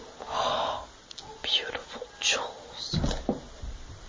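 Whispering: a few short breathy whispered phrases.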